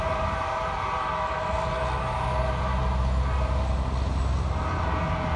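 Freight train horn sounding one long, steady chord, with a low rumble of the rolling train that grows stronger about one and a half seconds in.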